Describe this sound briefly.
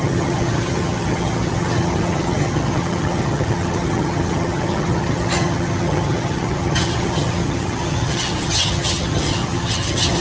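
Automatic fried-rice machine running: a steady motor hum over the constant rush of its gas wok burners.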